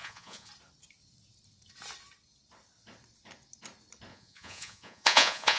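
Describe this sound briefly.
Broken clay pot pieces being washed by hand in a steel basin of water: scattered light clinks and knocks of the shards against each other and the bowl, with water dripping and swishing.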